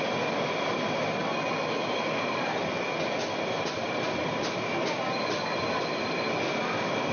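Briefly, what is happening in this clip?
Gulab jamun dough balls deep-frying in a large iron kadai of hot oil: a steady, even sizzle.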